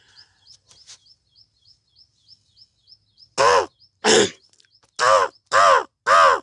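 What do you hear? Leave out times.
A man imitating a crow by voice.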